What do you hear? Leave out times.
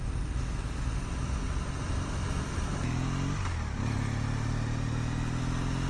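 Triumph T100's parallel-twin engine running under way. The note climbs.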